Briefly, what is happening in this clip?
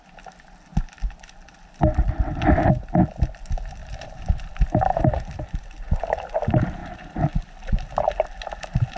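Underwater sound picked up by an action camera in its waterproof housing.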